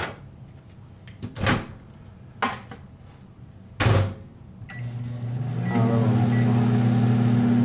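A few clicks and knocks, the loudest a sharp clunk about four seconds in as the microwave oven door is shut. Short keypad beeps follow, and the microwave starts up with a steady low electrical hum that grows louder about a second later as it begins heating.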